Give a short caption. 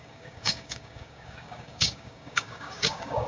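Sharp plastic clicks and snaps as a laptop keyboard's metal backing plate is pried loose from the plastic lock pegs of the top case: a few faint ticks.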